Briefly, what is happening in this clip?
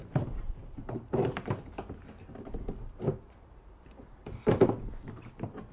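Irregular thunks and knocks of a fuel pump assembly and hands bumping against a plastic IMS fuel tank as the pump is worked through the tank's opening.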